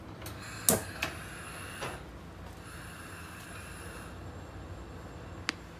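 A few sharp clicks as a gas hob's control knob is turned to light the burner, the loudest about half a second in, with a soft hiss for a few seconds; one more sharp click near the end.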